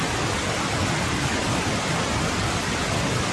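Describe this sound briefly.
Winter forest stream flowing, a steady rush of water that is fullest in the low range, with no birdsong.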